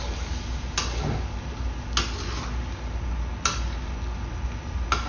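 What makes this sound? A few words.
spatula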